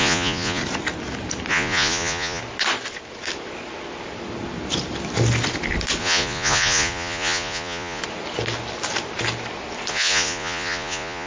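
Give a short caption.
Clear slime being kneaded and stretched by hand as glitter is worked in.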